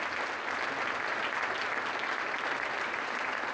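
Audience applauding steadily: many hands clapping at once, a dense patter that holds level throughout.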